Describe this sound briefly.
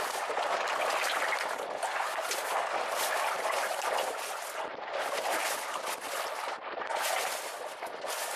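Gusting wind buffeting the microphone, with crackles and pops, over the splash of choppy waves.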